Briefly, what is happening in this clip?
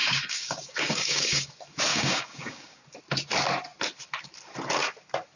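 Crinkling and rustling of packaging as a hobby box of hockey card packs is opened and the packs are pulled out and set down: a run of short, crackly noises.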